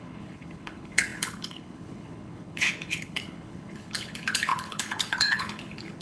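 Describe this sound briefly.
A few sharp knocks and clinks on a ceramic bowl.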